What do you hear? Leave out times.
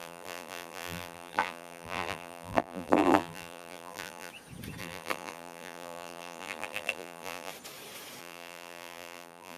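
Hand pump sprayer hissing as it sprays water onto a freshly dug lump.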